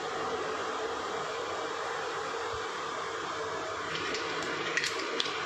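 Mustard seeds sizzling in hot oil in a steel kadhai: a steady hiss, with a few sharp pops from about three and a half seconds in as the seeds begin to splutter, the sign that the oil is hot enough for the tempering.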